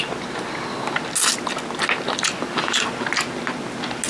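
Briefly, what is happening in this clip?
Close-up chewing of a mouthful of fried rice: irregular wet smacks, clicks and crunches of a person eating.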